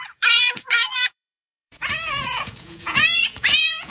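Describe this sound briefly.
Puppies yelping, about eight short high cries in quick succession as a goose pecks at them. After a brief silence, young puppies whining and squealing repeatedly over a low hum.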